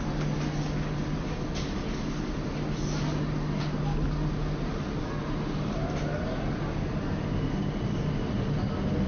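Tokyo Metro 02 series subway train heard from on board: a steady low hum. Near the end the motor whine begins to rise in pitch as the train accelerates.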